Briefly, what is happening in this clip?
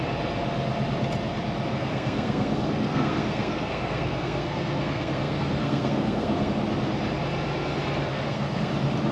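Semi truck's diesel engine running steadily at low speed, heard from inside the cab while the rig creeps and turns through a parking lot.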